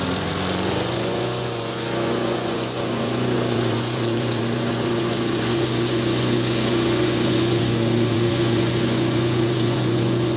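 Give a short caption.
6 hp Briggs & Stratton push-mower engine running at high speed while mowing, its governor adjusted for higher rpm.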